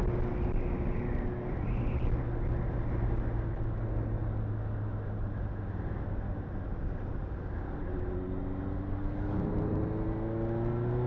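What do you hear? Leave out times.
Sport motorcycle's engine through its new exhaust, under a rush of riding noise. It runs steadily.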